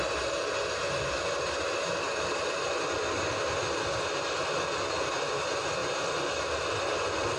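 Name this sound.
hiss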